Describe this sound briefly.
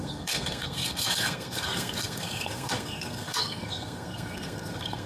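Metal utensil clinking and scraping against a wire grill grate and metal tray as grilled chicken leg quarters are lifted off, in scattered sharp clinks, some in quick clusters.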